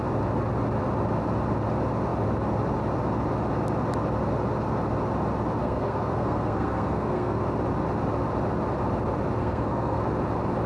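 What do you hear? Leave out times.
RV campervan driving at highway speed: steady engine and tyre road noise with a constant thin hum.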